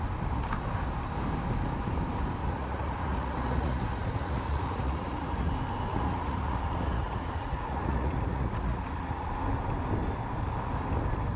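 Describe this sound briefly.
Steady road noise heard from a bicycle riding along a busy city street: a constant rumble of tyres and passing traffic, with a few sharp clicks or rattles scattered through.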